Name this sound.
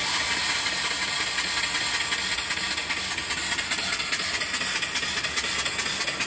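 steam engine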